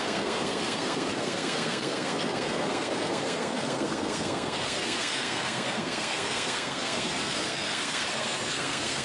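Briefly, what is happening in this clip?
Wind buffeting the microphone over the steady rush of water along the hull of a boat under way.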